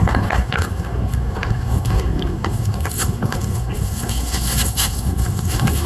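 Cat chewing fish: faint, irregular crunching clicks, the two loudest within the first second.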